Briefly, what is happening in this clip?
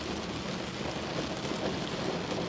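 Steady noise of a car driving in rain on a wet road, heard from inside the cabin: tyres on the wet road and rain on the car.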